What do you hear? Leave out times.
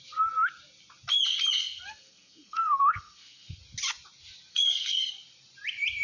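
Indian ringneck parakeets calling.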